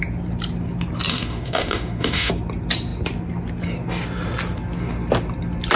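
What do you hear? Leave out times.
Snow crab legs being cracked open and eaten: scattered sharp shell cracks and snaps between wet chewing.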